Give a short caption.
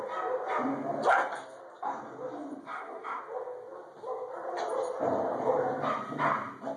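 Golden retriever puppy vocalising over its food bowl.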